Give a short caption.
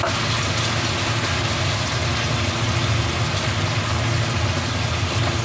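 Chicken legs and mushrooms sizzling steadily as they fry in a pan, stirred with a spatula.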